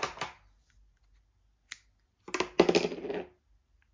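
Close handling noises as a length of bait floss is taken from its plastic spool and the rig is handled on a tabletop: a short scraping rattle at the start, a single click just under two seconds in, and a longer, louder scrape with clicks about two and a half seconds in.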